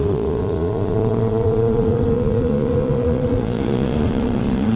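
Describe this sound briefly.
Yamaha R6 sport motorcycle's inline-four engine running hard at high revs, its note rising and falling with the throttle, with brief breaks and re-rises at gear changes.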